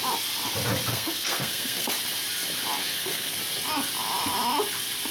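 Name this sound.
handling rustle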